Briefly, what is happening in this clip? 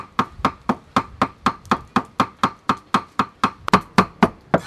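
Cleaver chopping red chillies on a thick round chopping block.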